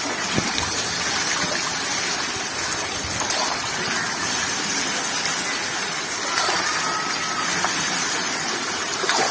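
Stream water rushing and splashing around a small bucket water wheel as it turns, with water trickling from its buckets. A single sharp knock shortly after the start.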